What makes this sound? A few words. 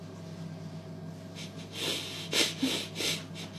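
rustling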